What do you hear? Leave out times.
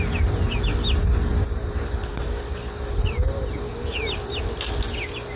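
Wind rumbling on the microphone, with small birds chirping over and over in the background and a few low calls now and then.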